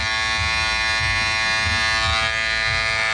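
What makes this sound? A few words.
hair clippers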